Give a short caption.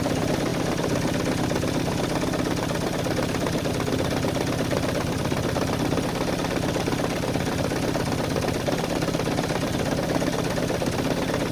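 A vehicle engine idling steadily while it warms up after a cold start, heard from inside the cab.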